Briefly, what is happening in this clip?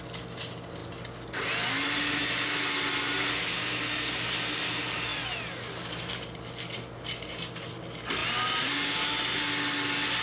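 Cordless drill/screwdriver spinning a rusty fan shaft clamped in its chuck while sandpaper is held against it, scouring off the rust: a steady motor whine with a rasping sanding hiss.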